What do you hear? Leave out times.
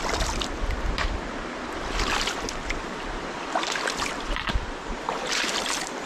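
Steady rush of flowing river water, with scattered scrapes and knocks of footsteps on rocky slate ground.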